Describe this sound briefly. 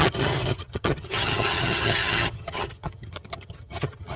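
Abrasive shaping of a fiberboard bow-riser template in short edited bursts: an angle grinder's sanding disc rubbing and scraping along the clamped edge.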